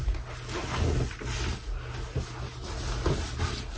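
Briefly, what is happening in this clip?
Soft, scattered rustles and light knocks of bedding being handled and someone moving about a small room, over a steady low hum.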